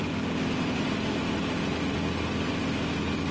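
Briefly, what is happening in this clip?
Cessna 150's four-cylinder Continental O-200 engine and propeller running steadily in flight, heard from inside the cabin as a constant low hum with a steady hiss above it.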